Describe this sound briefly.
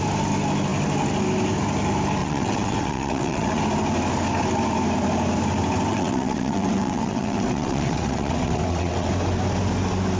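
Engine of a small loaded cargo barge running steadily as it passes close by, with water churning along the hull and washing over the low bow.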